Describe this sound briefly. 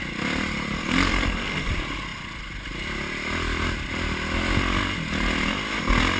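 KTM dirt bike engine revving up and down while riding over rough rocky ground, with the bike clattering and several sharp knocks from the terrain.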